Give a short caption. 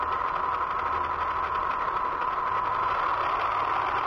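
Spectrum 4685 1250kV brushless motor and drivetrain of an Arrma Limitless V2 running on a 4S battery in a static bench test.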